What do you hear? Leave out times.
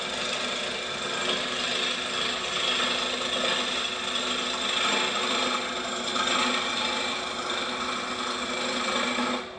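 Wood-turning on an Oliver 18-inch Classic Lathe: a gouge cutting a spinning wood blank, a steady scraping hiss of shavings over the lathe's even hum.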